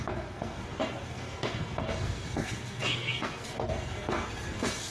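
A heavy meat cleaver cutting goat shoulder meat and striking the wooden stump chopping block: a string of sharp, uneven knocks, about two a second.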